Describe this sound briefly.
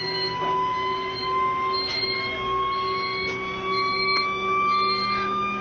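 Engine-room CO2 release alarm sounding during a test of the fixed CO2 fire suppression system: a siren tone climbing slowly and steadily in pitch.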